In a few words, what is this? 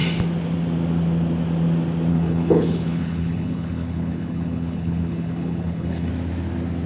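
machine hum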